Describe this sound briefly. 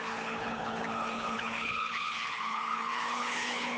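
Subaru Impreza WRX STI's turbocharged flat-four held at high revs while the tyres spin and squeal in a smoky drift.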